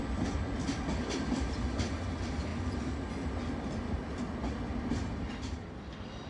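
A train rolling slowly along the station tracks: a steady low rumble with irregular clicks of the wheels over the track, getting a little quieter about six seconds in.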